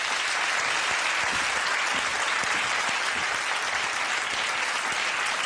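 Studio audience applauding, a dense, even clapping that starts suddenly and holds steady.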